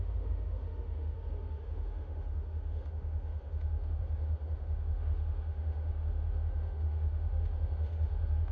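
Diesel locomotives of an approaching freight train, heard at a distance as a steady low rumble that grows slightly louder as the train slowly closes in.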